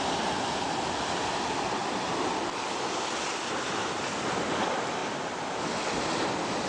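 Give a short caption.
Heavy surf breaking on a rocky shore, white water churning and washing around a boulder.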